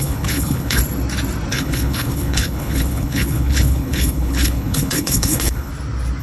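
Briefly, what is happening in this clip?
Wooden chopsticks and a wooden spoon clicking against a glass mixing bowl while tossing shredded carrots in dressing.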